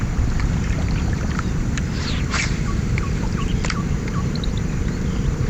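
Low, steady rumble of water and wind around a small wooden boat on swamp water, with a few sharp clicks about two and three and a half seconds in and faint short chirps.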